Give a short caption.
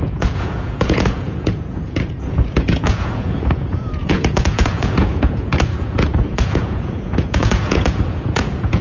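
Aerial fireworks shells bursting in a dense, continuous barrage.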